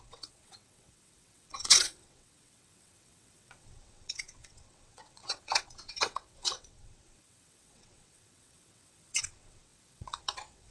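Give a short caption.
Small precision screwdrivers clicking and clattering against each other as they are picked up and handled, in short irregular bursts with quiet gaps between.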